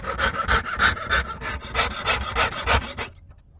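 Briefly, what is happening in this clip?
Jeweler's piercing saw cutting through thin brass sheet, rapid steady back-and-forth strokes as the openwork leaf pattern is sawn out.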